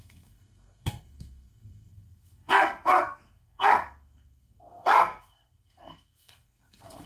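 A dog barking: four loud, short barks from about two and a half seconds in, followed by a couple of fainter ones. A single sharp click comes about half a second in.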